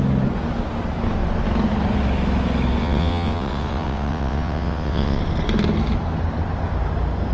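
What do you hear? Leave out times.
Highway traffic passing: a semi-truck goes by first.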